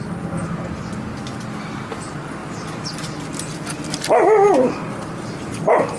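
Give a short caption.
A dog barking.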